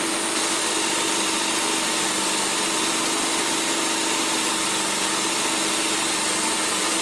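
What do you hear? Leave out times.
Electric power drill driving a toolpost drill spindle, a blue carbide end mill milling a 316 stainless steel bar: a steady motor whine with cutting noise.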